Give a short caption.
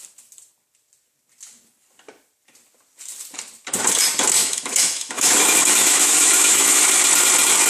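2001 Kawasaki KX250 two-stroke single-cylinder engine cold-starting.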